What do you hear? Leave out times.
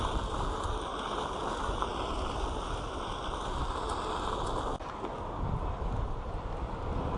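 Onewheel XR riding on asphalt.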